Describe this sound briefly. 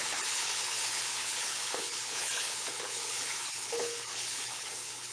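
Onions, spices and ginger-garlic paste frying in oil in an aluminium pot: a steady sizzle, stirred with a wooden spoon that scrapes against the pot a few times.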